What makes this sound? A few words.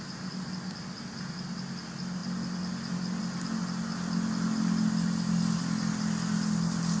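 engine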